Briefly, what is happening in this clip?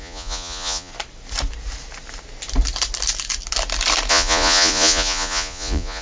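2017 Panini Classics football card pack wrappers being torn open and crinkled by hand.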